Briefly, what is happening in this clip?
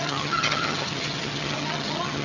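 Num kruok batter sizzling steadily in multi-cup pans over a charcoal fire, a continuous hiss.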